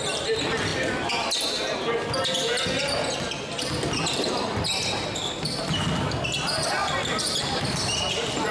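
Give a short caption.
A basketball game in a gym: a basketball dribbled on a hardwood floor and the busy sounds of play, under indistinct shouts and talk from players and onlookers that echo around the hall.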